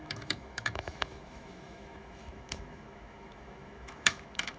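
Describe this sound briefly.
Irregular light plastic clicks and taps from Lego pieces and the camera being handled.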